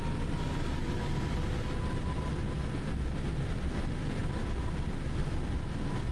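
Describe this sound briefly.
Light rail train running, heard from inside the passenger car: a steady, loud low rumble.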